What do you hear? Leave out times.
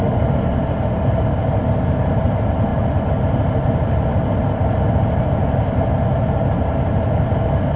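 The Caterpillar C9 ACERT diesel engine of a 2004 Neoplan AN459 articulated bus running steadily, heard from inside the bus.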